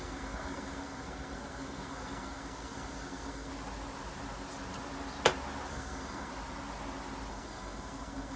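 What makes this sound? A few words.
room tone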